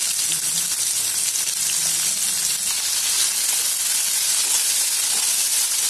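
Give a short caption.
Chopped onions sizzling in hot oil with fennel seeds, curry leaves and green chillies in a stainless steel kadai: a steady frying hiss.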